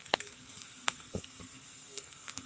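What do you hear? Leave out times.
Light drizzling rain: a steady hiss with many scattered sharper ticks of drops landing on nearby surfaces and puddles.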